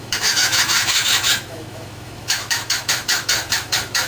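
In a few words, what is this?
scraping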